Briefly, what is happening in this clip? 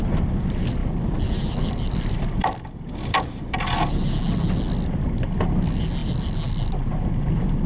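Small boat's outboard motor running steadily at trolling speed, with wind on the microphone and an on-and-off high hiss.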